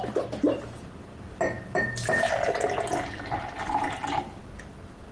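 A screw cap taken off a glass bottle with a few small clicks, then green juice poured from the bottle into a glass tumbler, glugging for about three seconds before it stops.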